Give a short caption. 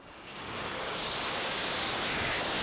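Airflow rushing over the onboard camera's microphone on a Parkzone Radian glider in a steep dive, with no motor to be heard and the propeller folded.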